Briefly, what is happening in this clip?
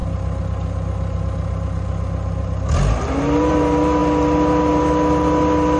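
Caterpillar 248 skid steer's diesel engine starting just after two short high beeps and idling.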